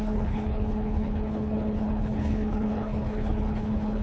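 Pikes Peak cog railway train's diesel engine running steadily, a constant drone with a strong hum and a low rumble.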